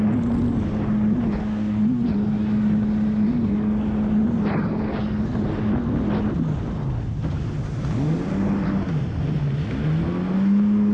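Jet ski engine running at high, steady revs, with the rush of water and spray around the hull. In the second half the throttle is eased off twice, so the engine note drops and then climbs back, before it settles steady and high again near the end.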